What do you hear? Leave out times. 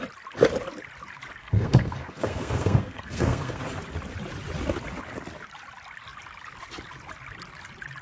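Hard plastic balls in a ball pit clattering in bursts as a hand and a plastic tub rummage through them, with scattered sharp plastic clicks and handling noises over a steady light hiss.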